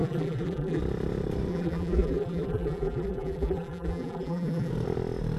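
Small 50 cc minitrail dirt bike engine running steadily while riding, at a fairly even speed.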